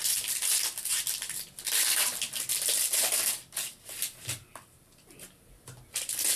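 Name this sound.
foil wrapper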